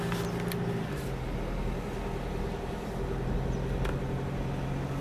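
Car engine running and tyre noise heard from inside the cabin while driving slowly through town, the engine note dropping a little about a second in, with a couple of faint ticks.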